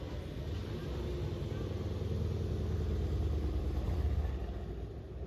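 Mercedes-AMG C63 sedan's twin-turbo V8 running as the car pulls away and drives past at low speed, the engine note building to a peak about three and a half seconds in and then fading.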